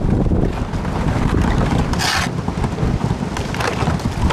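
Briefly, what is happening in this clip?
Kayak hull breaking and grinding through thin lake ice.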